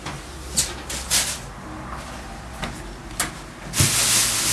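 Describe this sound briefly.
Hoover HTI 247 top-loading washing machine running a wash cycle.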